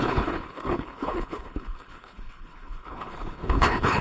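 Close handling noise: rustling and scraping of hands, line and gear as a freshly caught giant freshwater prawn is taken in hand, with a louder rustle about three and a half seconds in.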